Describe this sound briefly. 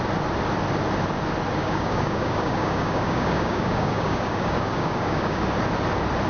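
Vertical Francis turbine and generator unit of a hydropower station running: loud, steady machine noise with a deep hum underneath and a few faint steady tones, unchanging throughout.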